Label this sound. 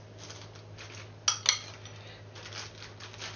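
spoon and bowl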